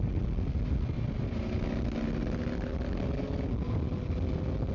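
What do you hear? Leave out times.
Yamaha MT-09 SP's three-cylinder engine pulling hard on the road, its pitch repeatedly rising under acceleration and falling again, with wind noise underneath.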